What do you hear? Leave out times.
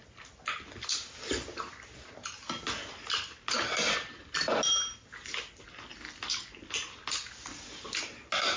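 Spoons and chopsticks clinking and scraping against ceramic bowls and a pan of fried rice while eating, in irregular short clicks with brief gaps between them.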